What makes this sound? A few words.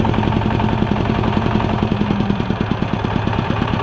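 combine harvester engine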